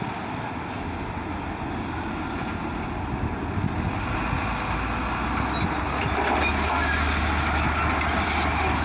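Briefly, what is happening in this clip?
Heavy earthmoving machine's diesel engine running with a steady low rumble that slowly grows louder.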